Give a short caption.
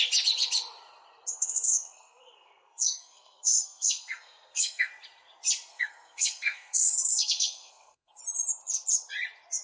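Birds chirping: many short, quick high chirps, several sweeping downward, in clusters with brief gaps.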